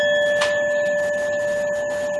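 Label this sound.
bell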